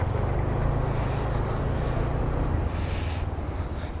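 Motorcycle engine running steadily while the bike rides over a slushy, muddy road, under a dense rushing noise with a few short hisses.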